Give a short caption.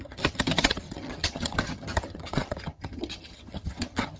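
Hands unpacking a cardboard gift box: lid and packed items knocking and sliding, and paper rustling and crinkling in irregular bursts.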